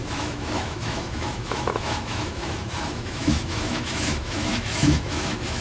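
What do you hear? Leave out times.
Chip brush bristles scrubbing and dabbing chalk-style paint over raised stencilling on a wooden drawer front.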